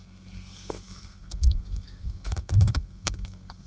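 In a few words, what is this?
clicks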